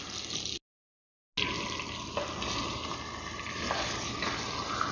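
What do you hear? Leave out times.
Onion, garlic and chicken pieces sizzling in oil in a pot while being stirred with a wooden spoon. There are several sharp knocks.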